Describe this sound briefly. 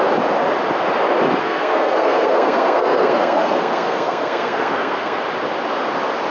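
Surf washing up the beach with wind buffeting the microphone, swelling each time a wave breaks.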